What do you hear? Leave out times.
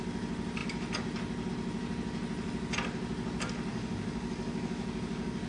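A steady mechanical hum of some running machine, even in pitch and level, with a few light clicks scattered through it as a wrench turns the engine's crankshaft by hand.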